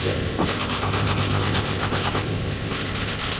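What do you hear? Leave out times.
Felt-tip marker scribbling rapidly back and forth on paper, colouring in a large area in faint, quick strokes, with two short pauses.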